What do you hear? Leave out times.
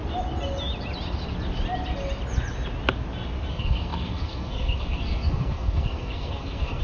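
Common cuckoo calling its two-note 'cu-ckoo'.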